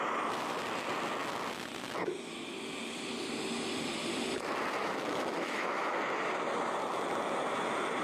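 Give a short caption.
Electric welding arc running steadily while tack welds are laid on the lamp's metal base.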